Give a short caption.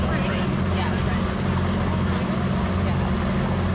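A steady low engine-like hum runs throughout, under the indistinct chatter of a crowd of voices.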